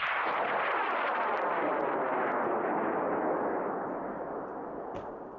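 High-power rocket motor firing at liftoff: a sudden loud crackling roar that holds for about three and a half seconds, then fades away.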